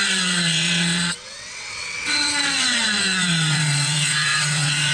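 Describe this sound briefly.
Rotary tool with a thin abrasive cut-off disc cutting a slot into a small cast brass lure body. The motor's whine sags in pitch as the disc bites into the brass, over several stretches that stop abruptly, with a hiss of disc on metal. Rubbing and handling noise come before and after it.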